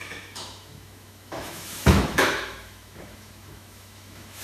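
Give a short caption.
Manual recliner mechanism of a leather reclining sofa.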